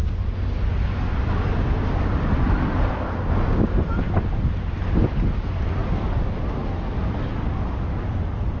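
Wind buffeting the microphone over a steady low rumble, with faint voices in the background.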